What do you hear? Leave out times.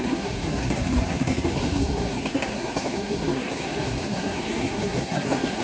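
Freight train cars rolling past over a level crossing: a steady rumble of steel wheels on the rails.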